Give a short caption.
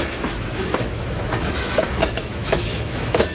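Freight train of covered hopper cars rolling past close by: a steady rumble of wheels on rail.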